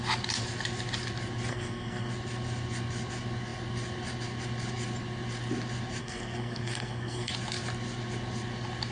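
Wax crayon rubbing softly on a colouring-book page, with a few light clicks, over a steady low room hum.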